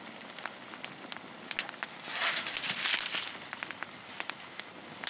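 Wood campfire crackling, with sharp pops scattered irregularly, the loudest shortly before the end, and a brief hiss about halfway through.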